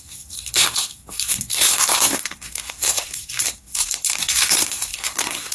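Foil booster-pack wrapper crinkling and tearing as it is ripped open by hand, in irregular bursts with short pauses between them.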